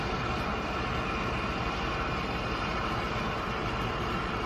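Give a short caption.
Diesel semi-truck engine running steadily, heard from inside the cab.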